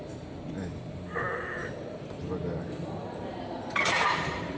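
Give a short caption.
Gym weights clanking.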